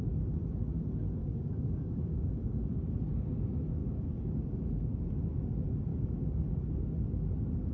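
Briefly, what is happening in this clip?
Steady low rumble of airliner cabin noise: engines and rushing air heard from inside the cabin at a window seat.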